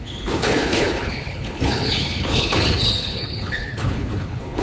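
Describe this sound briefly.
Squash rally: the ball knocking sharply off racquets, front wall and floor several times, echoing in the court.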